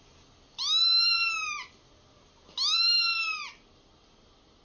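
Kitten trapped in a narrow pipe meowing twice: two loud, high cries of about a second each, each rising and then falling in pitch.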